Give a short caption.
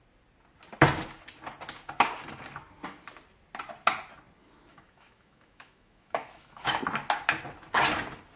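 Rigid plastic housing and grille of a box fan being handled and worked apart: irregular clicks, knocks and scraping of plastic on plastic, with a few short quiet pauses.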